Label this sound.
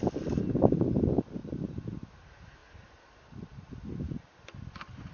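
wind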